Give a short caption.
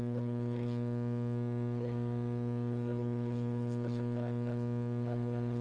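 Steady electrical mains hum with a ladder of even overtones, strongest low down, and faint indistinct voices murmuring underneath.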